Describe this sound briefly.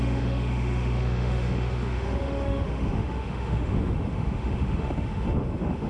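Hamm HD90K vibratory tandem roller's diesel engine running while the roller is driven.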